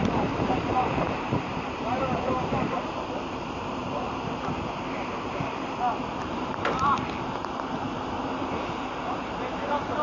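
Football players calling and shouting to each other across the pitch in short bursts, over a steady rush of wind and outdoor noise. There is a sharp knock about six and a half seconds in.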